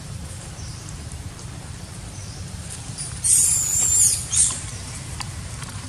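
A very high-pitched, wavering squeal lasting about a second, midway through, followed at once by a shorter one. Faint ticks and rustles are scattered around them.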